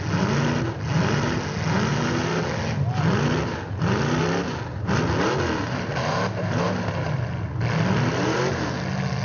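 Demolition-derby truck engines revving up and falling back again and again, roughly once a second, over a constant rough hiss of noise.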